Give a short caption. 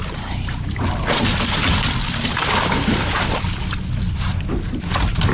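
Boat engine running steadily, with water splashing against the hull and wind gusting over the microphone.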